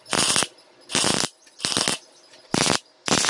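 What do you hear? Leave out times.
MIG (wire-feed) welder laying tack welds on steel tube: dozens of short welding bursts, one after another, with silence between them.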